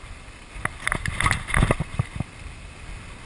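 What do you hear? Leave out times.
Rigid singlespeed 29er mountain bike rolling fast downhill over a bumpy dirt track, with wind rushing on the microphone that grows louder as the bike picks up speed.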